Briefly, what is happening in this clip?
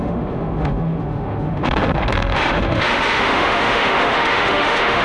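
Car crash heard from inside the crashing car: engine and road hum.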